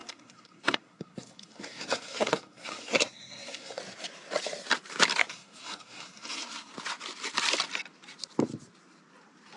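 Cardboard packaging and small plastic parts being handled: a busy run of rustles, scrapes and light clicks as small boxes are opened and pieces taken out, dying down for the last two seconds.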